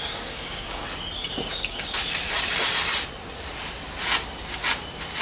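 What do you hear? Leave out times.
Paper towel rustling as it is wiped over the oily sump around the drain plug.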